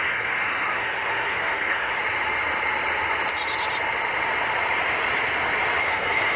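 Steady hiss of background noise, with one short high-pitched chirp a little past the middle.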